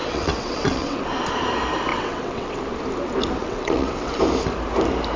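Close-miked eating sounds of soft dhido and curry: wet chewing and squelching, with a few light clicks.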